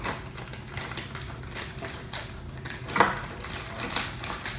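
Small plastic toy pieces clicking and rattling as they are handled, with one louder click about three seconds in.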